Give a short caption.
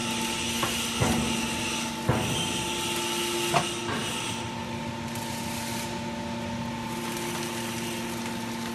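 Automatic hydraulic scrap metal baler running: a steady hum from its hydraulic power unit.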